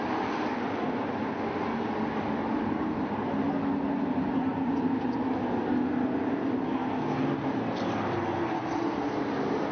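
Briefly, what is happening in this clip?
A field of sport-class race trucks running laps on a short oval, their engines blending into a continuous loud drone whose pitch rises and falls as the trucks accelerate, lift and pass.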